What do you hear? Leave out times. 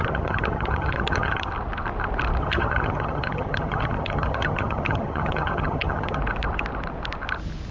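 Heavy rain falling on a lily pond: a steady hiss of rain on the water and lily pads, with many sharp taps of single drops and a low rumble beneath.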